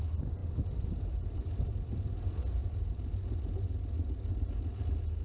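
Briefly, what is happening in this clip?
Toyota HJ61 Land Cruiser driving, a steady low rumble of engine and road noise.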